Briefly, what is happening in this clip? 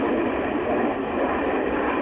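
Sukhoi Su-30 fighter's twin turbofan engines heard from the ground during a display flight: a steady rushing jet noise that rises and falls a little.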